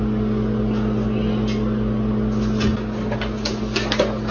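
A steady low hum that fades out about three seconds in, then the crinkling and crackling of peel-and-stick wallpaper's white backing liner being handled, with a few sharp crackles near the end.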